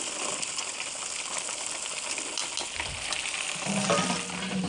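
Melted butter sizzling steadily in foil boats of corn on the cob over hot charcoal in a kettle grill, with two light clicks about two and a half seconds in.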